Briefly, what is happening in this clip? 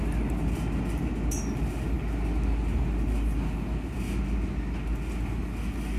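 SEPTA Broad Street Line subway car heard from inside, running through the tunnel with a steady low rumble of wheels on rail.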